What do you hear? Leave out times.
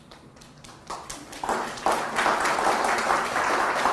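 Audience applauding.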